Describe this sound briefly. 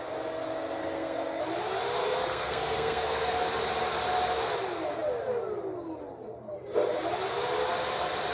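Electric motor of a model airplane spinning its propeller.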